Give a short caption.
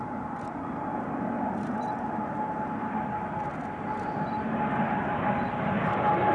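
Boeing 787 airliner flying past low, the noise of its twin turbofan engines growing steadily louder as it approaches.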